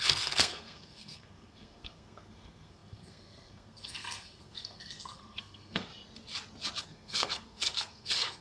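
Wet sponge scouring pad scrubbing the rusty, silicone-caked metal frame of an old belt sander. After a quiet pause, quick short rubbing strokes start about halfway through and keep going, about two a second.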